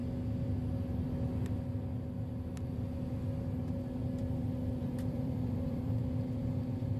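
Jet airliner in flight heard from inside the cabin: a steady low rumble of engines and airflow with a steady hum, the lower part of the hum dropping out near the end. A few faint clicks sit on top.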